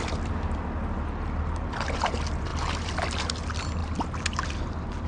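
A hooked trout splashing and thrashing at the surface of shallow water by the bank, with a run of sharp splashes from about one and a half seconds in, over a steady low rumble.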